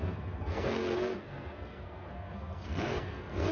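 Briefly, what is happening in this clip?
Grave Digger monster truck's supercharged V8 running with a heavy low rumble, revved in about eight sharp throttle bursts as the truck is balanced up on its nose.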